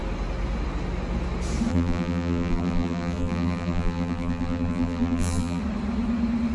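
A bus engine running loud and steady close by, with a strong low hum that comes in about one and a half seconds in and two brief hisses; it cuts off abruptly near the end.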